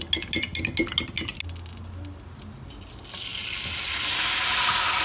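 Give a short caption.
Eggs being cracked into a glass mug, a few scattered taps and cracks.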